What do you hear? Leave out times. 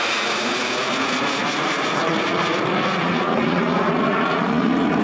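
A USAF F-35A's Pratt & Whitney F135 jet engine passing overhead during a hard display turn, a loud rushing jet noise whose pitch bands sweep down and back up as the aircraft moves.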